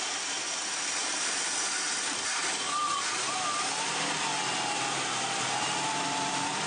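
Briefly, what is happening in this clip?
A 1971 Ford Thunderbird's V8 engine, which has a misfiring cylinder, running with the revs rising and falling.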